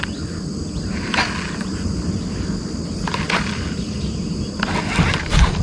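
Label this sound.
trolling motor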